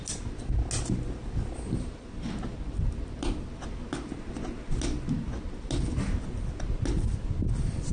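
Scissors snipping the tape seal on a cardboard graphics card box, with the box being handled: a string of sharp, irregular clicks and taps over soft rubbing and bumping.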